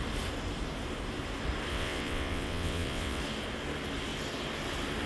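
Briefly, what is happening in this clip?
The Blue Angels' C-130J Super Hercules 'Fat Albert' taxiing, its four turboprop engines and propellers running steadily.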